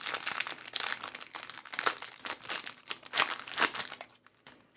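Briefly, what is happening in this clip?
Foil trading card pack being torn open and crinkled by hand.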